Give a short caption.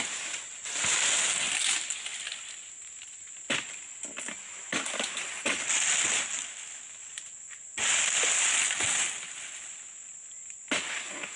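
Long-pole harvesting sickle hacking at an oil palm crown: irregular sharp chops and cracks, with bursts of rustling and swishing as fronds are cut and fall. A steady high insect drone runs underneath.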